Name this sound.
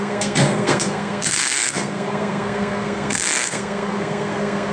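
MIG welder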